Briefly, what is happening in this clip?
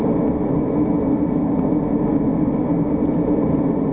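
Twin Pratt & Whitney PT6A-60A turboprop engines of a Beechcraft King Air 350 running steadily at low power during a slow taxi, heard from inside the cockpit as a continuous drone with a steady hum.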